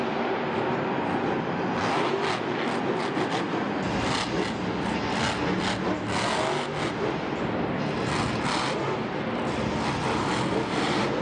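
Monster truck engine running, with repeated short, loud surges.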